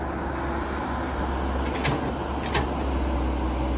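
Heavy diesel engines of a Caterpillar excavator and a loaded dump truck running steadily, with two sharp knocks less than a second apart about halfway through.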